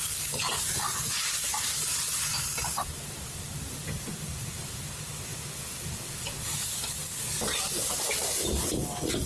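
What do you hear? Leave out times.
Bean sprouts and vegetables sizzling in a hot wok over a gas flame as they are stir-fried, with a metal ladle scraping and clicking against the wok.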